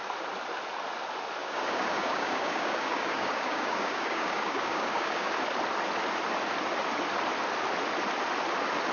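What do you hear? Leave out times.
Shallow rocky stream rushing over stones and small cascades, a steady hiss of flowing water.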